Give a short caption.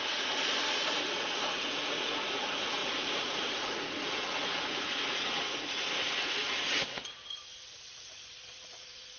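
Hypertherm Powermax45 XP plasma torch with fine-cut consumables cutting sheet steel freehand.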